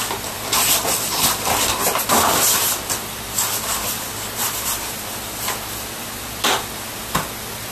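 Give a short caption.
Soft clothing rustle and light scuffs as a person moves into place.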